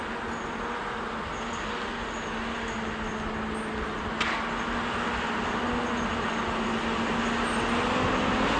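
Tigercat 610E log skidder's diesel engine running as the machine drives toward the listener, a steady engine drone growing gradually louder, with a slight lift in pitch near the end. One sharp click about halfway through.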